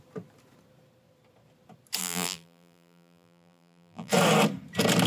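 Cordless drill-driver backing out the Phillips-head screws of a control panel in short runs of about half a second: once about one and a half seconds in, then twice close together near the end. A couple of faint clicks come before the first run.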